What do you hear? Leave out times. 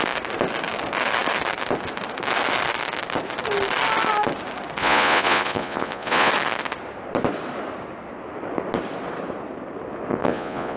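Fireworks going off in quick succession.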